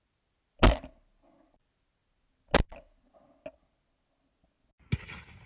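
Two shotgun shots about two seconds apart, each sharp and loud with a short decaying tail, fired with steel-shot cartridges. Two smaller sharp knocks follow near the end.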